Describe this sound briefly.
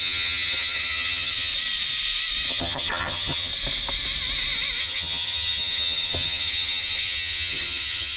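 Zipline trolley pulleys rolling along a steel cable.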